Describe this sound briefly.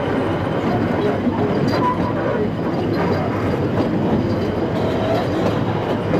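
Narrow-gauge heritage train running along the track, heard from an open carriage window: a steady rumble with the rattle and clatter of the carriage wheels on the rails.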